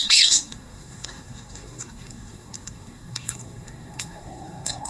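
Pet parrot squawking harshly twice in quick succession, then quiet apart from faint clicks. A faint rising whine comes in near the end.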